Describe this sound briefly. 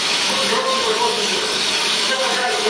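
Indistinct talking under a loud, steady hiss, heard as footage played back through a loudspeaker.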